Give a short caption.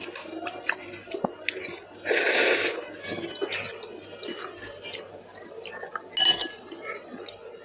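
A person chewing a mouthful of instant ramen noodles.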